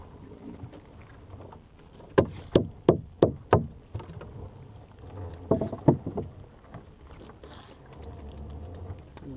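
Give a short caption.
Gill net being hauled by hand over the gunwale of a small wooden fishing boat: clusters of sharp knocks as the net's floats and weights strike the hull, over a low steady rumble.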